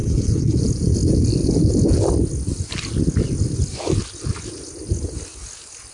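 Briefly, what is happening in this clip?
Open-field outdoor ambience.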